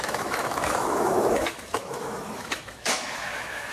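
Skateboard wheels rolling loudly over brick pavers, then several sharp clacks of the board, the loudest about three seconds in, as the skater pops and lands onto a metal rail.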